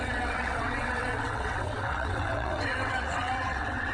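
Tractor diesel engine running steadily under load as it pulls a heavy tanker, with people's voices over it.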